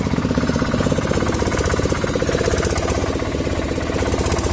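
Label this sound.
machine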